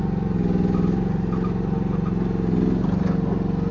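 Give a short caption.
Kymron YH14 mini excavator's engine running steadily while the machine digs a trench with its boom and bucket.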